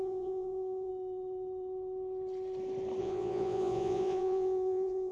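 A voice toning one long, steady sustained note that holds at a single pitch throughout, with soft waves washing underneath.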